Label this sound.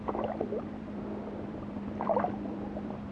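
fish splashing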